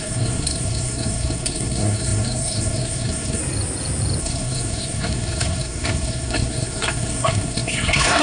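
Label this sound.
water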